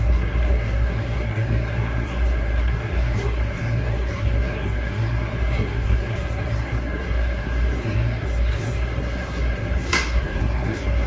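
Steady low electrical hum with two faint steady high tones above it, and one short sharp sound about ten seconds in.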